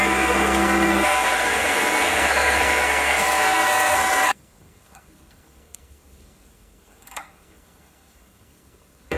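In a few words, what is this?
milling machine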